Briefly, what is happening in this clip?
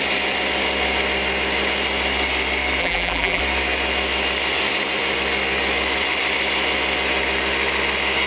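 Flex 3401 VRG dual-action polisher running steadily with an orange pad against car paint, polishing out scratches.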